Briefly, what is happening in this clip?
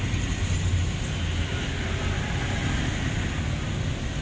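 A steady low hum from a running motor over an even background noise.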